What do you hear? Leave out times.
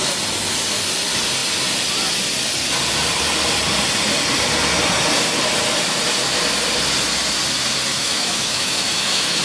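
1881 Baldwin steam locomotive No. 340 hissing steadily as steam escapes low at the front, by its cylinders.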